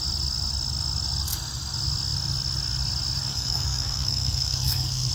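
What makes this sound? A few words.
cricket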